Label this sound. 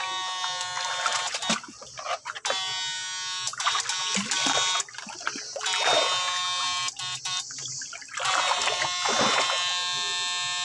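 electrofisher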